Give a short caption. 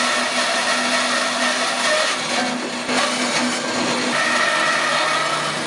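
Bandsaw cutting through a thick block of pine log.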